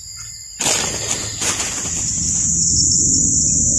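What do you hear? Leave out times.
Insects chirring steadily in a high pitch.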